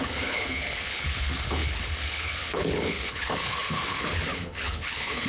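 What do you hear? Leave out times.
Small electric motors and gearing of a LEGO robot whirring steadily.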